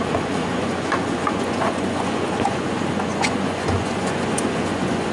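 A handful of light, irregular clicks and ticks from fingers handling a laptop ZIF connector and its flat ribbon cable, plastic and cable tapping and catching, over a steady low hiss.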